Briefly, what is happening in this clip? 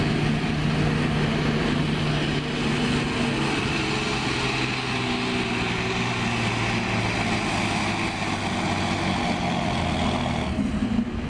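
Farm tractor's diesel engine working hard under full load as it drags a weight-transfer pulling sled, holding a steady pulling note that shifts slightly in pitch through the run. A voice is heard over the engine.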